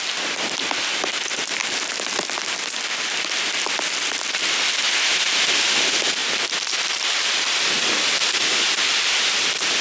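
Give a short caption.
Steady rain falling, a constant hiss with many sharp drop ticks pattering through it.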